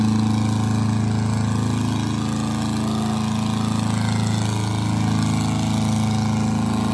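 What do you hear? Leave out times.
Diesel tractor engines running hard under heavy load in a tractor tug-of-war.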